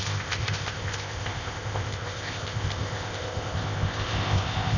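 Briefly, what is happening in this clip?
CAT 259D compact track loader's diesel engine running steadily under load while it drives a hydraulic snowblower attachment through snow, with a steady whine and scattered sharp clicks. It grows steadily louder as the machine approaches.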